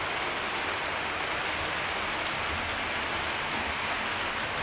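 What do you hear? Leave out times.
Steady running noise of a model train on its shelf track.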